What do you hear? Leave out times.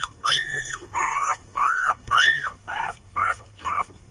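Newborn (five-day-old) Labrador Retriever puppies squeaking and whimpering while suckling: short, rapid, high squeaks in two bouts.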